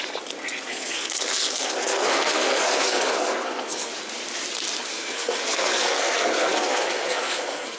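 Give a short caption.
Caustic soda (sodium hydroxide) dissolving in water in a plastic bucket, giving a steady fizzing hiss with scattered crackles as the solution heats up.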